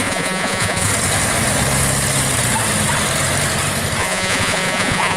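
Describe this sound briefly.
Steady roadside traffic noise from a line of cars idling and starting to move off.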